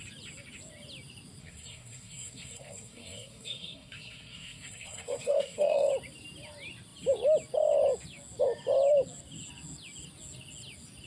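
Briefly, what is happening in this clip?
Spotted dove cooing in two bouts of three phrases.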